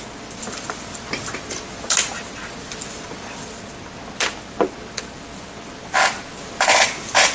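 Laptop keyboard typing: scattered, irregular keystrokes, with a few longer, louder clatters of keys in the last couple of seconds.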